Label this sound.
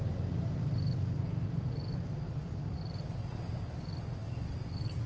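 insect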